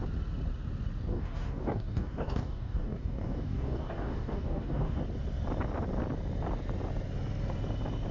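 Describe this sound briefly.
Cruiser motorcycle engine running while riding at street speed, with wind rushing over the microphone. A few brief sharp knocks stand out here and there.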